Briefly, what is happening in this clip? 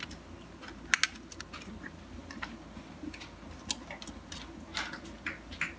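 Irregular small plastic clicks and taps as wire harnesses are pulled out of their plastic hooks and connectors are unplugged inside a Canon MF643 colour laser printer. The clicks come in scattered clusters, with a faint steady hum underneath.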